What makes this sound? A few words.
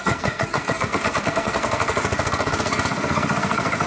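engine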